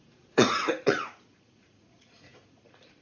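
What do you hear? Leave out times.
A person gulping water from a plastic bottle with small swallowing clicks.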